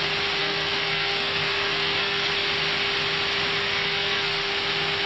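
Steady hiss with a constant hum and a faint low note pulsing on and off: background noise in the Airbus A320's cockpit audio between radio calls.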